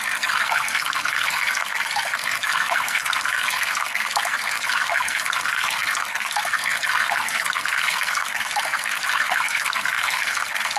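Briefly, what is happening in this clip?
Gently flowing, trickling water, steady and unbroken, with many small bubbling splashes.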